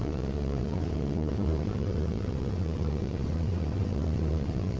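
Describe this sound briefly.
Inside a moving diesel passenger train.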